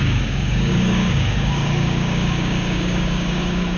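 A low, steady motor hum.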